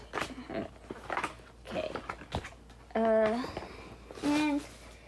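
Rustling and light clicks of an album's paper booklet, photo cards and packaging being handled and packed back into its box. Two short wordless vocal sounds come about halfway through.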